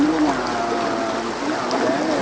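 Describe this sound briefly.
People talking indistinctly over a steady hiss.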